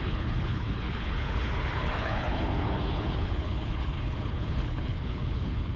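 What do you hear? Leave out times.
Wind rumbling steadily over a bike-mounted action camera's microphone while riding, with road noise from vehicles swelling and fading past a few times.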